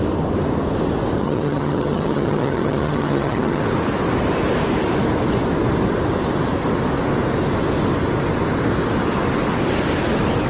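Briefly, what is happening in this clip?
Ocean surf breaking and washing in the shallows, a steady rushing roar, with wind buffeting the microphone.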